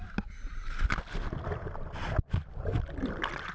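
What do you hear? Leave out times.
Twin outboard motors of a rigid inflatable dive boat running, muffled, with wind and repeated knocks and scrapes of handling on the camera.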